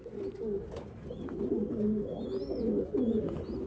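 Domestic pigeons cooing: several low coos overlapping throughout, with a few faint high chirps above them.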